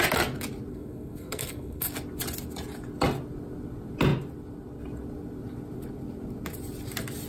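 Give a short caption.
A deck of oracle cards being shuffled in the hands.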